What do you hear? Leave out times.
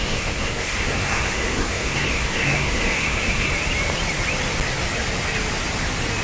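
Steady rushing wind noise on an outdoor microphone, with faint bird calls wavering on and off throughout.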